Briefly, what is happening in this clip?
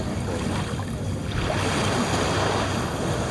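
Small waves breaking and washing up a sandy beach.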